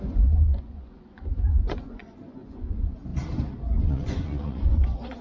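Deep bass thumps from a sound system's subwoofers during a sound check, about one a second, with a few light clicks and knocks of gear being handled.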